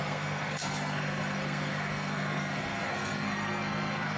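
Okuma 762S Big Bore CNC turning center powered up and running, giving a steady machine hum. A single sharp click comes about a second in.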